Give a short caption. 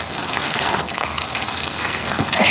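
Gloved hands kneading red chili seasoning paste through cabbage for kimchi in a large basin.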